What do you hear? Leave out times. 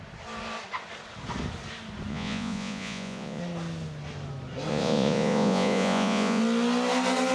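Rally car engines at full throttle, one car after another: each engine climbs in pitch through the gears, with a short drop at every upshift.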